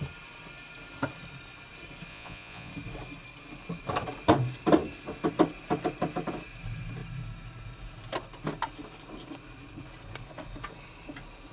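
Scattered clicks and knocks, with a dense burst of rattling and clattering about three and a half to six and a half seconds in, from gear being handled in a parked jet's open cockpit. A steady hum runs underneath.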